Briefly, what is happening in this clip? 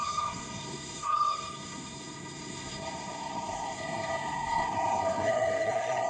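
Whistles of State Railway of Thailand steam locomotives 850 and 824 sounding for departure. It opens with a lower chord of several steady notes.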